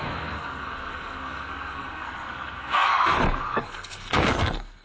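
Steady wind and road noise of a rider on the move, then about three seconds in a loud crash, with a second loud crash about a second and a half later, as the rider is thrown and hits the road.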